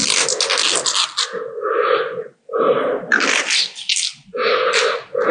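Close-up mouth sounds of a person eating raw live octopus (sannakji): a string of short, wet slurps and chews, each lasting about half a second, with brief pauses between them.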